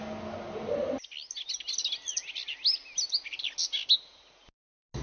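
Small birds chirping, a quick, busy tangle of short high chirps sliding up and down, starting about a second in after faint room tone and cutting off abruptly near the end.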